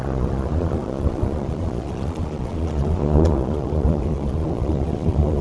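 Rolling thunder rumbling, building and swelling to its loudest about three seconds in, with wind buffeting the microphone.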